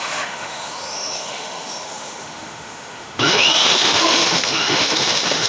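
Brushless electric RC monster truck accelerating at full throttle: a high motor and drivetrain whine rising in pitch as it spins up. The tyres churn dirt and gravel. A second, louder full-throttle launch begins about three seconds in, again with a rising whine.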